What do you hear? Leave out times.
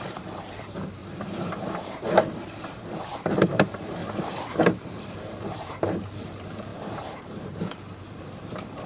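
Sewer inspection camera's push cable being pulled back out of the drain line, giving irregular knocks and rubs, about six of them, over a steady low hum.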